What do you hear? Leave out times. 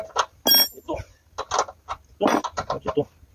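A metal hand tool clinking against the bolts of a petrol generator's steel frame as they are retightened.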